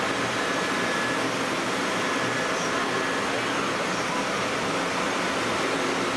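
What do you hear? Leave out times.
C.R. Onsrud F98HM25 5-axis CNC mill running, its spindle driving a small router bit through a Ren foam block with a steady loud rushing noise.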